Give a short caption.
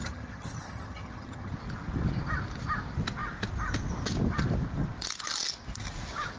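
Knife splitting a dry yucca stalk lengthwise and shaving it flat: scattered sharp clicks and several short bursts of crackling, tearing fibre.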